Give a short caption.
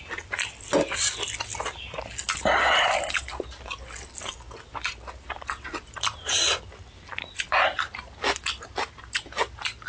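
Close-miked mouth sounds of a person eating biryani and chicken curry by hand: chewing with many quick, irregular wet smacks and clicks, and a few longer noisy sounds.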